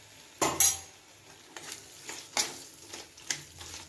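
Long metal spoon stirring and scraping thick chicken masala in a large aluminium pot, clinking against the pot's side as yogurt is mixed in. A series of scrapes and clatters, the loudest a double clatter a little over half a second in.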